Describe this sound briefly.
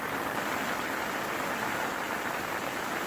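Large hailstones falling hard on leaf litter, soil and trees: a dense, steady hiss and patter.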